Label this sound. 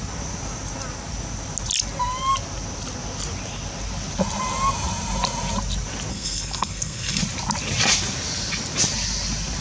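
baby monkey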